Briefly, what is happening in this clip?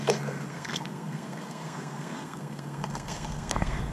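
Hooked walleye splashing and thrashing at the surface of the river as it is reeled in to the bank, a run of short irregular splashes.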